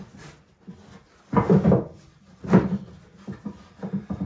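Finger-jointed wooden beehive box sides knocking and clunking as they are handled and pushed together, checking how the joints fit: two louder clunks, the first a little under one and a half seconds in and the second about a second later, then several lighter taps.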